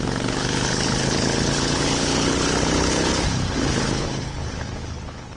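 Motorcycle engine revving up, its pitch climbing steadily for about three and a half seconds, then dropping back and fading out.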